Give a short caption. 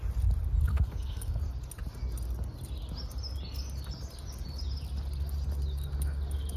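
Small songbirds chirping and calling in scattered short phrases over a steady low rumble, with a few soft thumps.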